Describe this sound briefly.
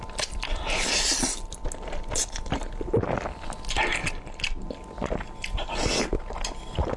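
Close-miked eating: a person slurping sticky spicy instant noodles and biting and chewing boiled eggs, an uneven run of slurps, bites and chews.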